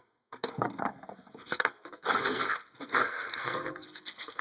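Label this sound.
dog food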